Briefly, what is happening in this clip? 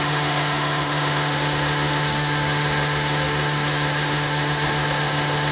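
Small electric motor spinning the magnet disc of a homemade coil generator at speed: a steady motor hum with a whine and whirr, running continuously.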